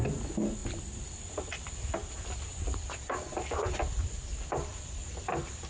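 Crickets chirring in a steady high-pitched drone, with irregular knocks and thumps over it, the loudest pair near the end.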